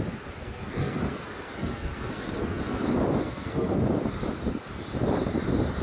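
Small unmanned aircraft in flight carrying full payload: a rushing propeller-and-motor noise that swells and fades, with a thin high whine that rises slowly in pitch.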